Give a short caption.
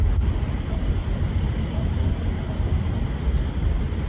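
Night-time outdoor ambience: uneven low rumbling gusts of wind on the microphone, with faint, steady high insect chirping underneath.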